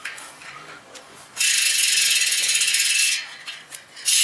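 A new BMX rear wheel's hub freewheeling as it is spun by hand, its pawls clicking so fast they make a loud ratcheting buzz. The buzz runs for under two seconds starting about one and a half seconds in, stops, and starts again near the end.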